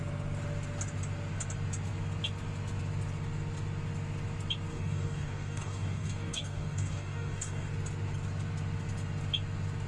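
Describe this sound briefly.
Tractor engine running steadily under load while pulling a row cultivator, heard from inside the cab, a low even hum with a few faint ticks scattered through it.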